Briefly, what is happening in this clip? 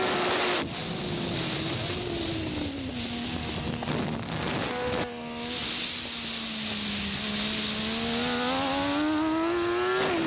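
MV Agusta 675 three-cylinder race engine at racing revs.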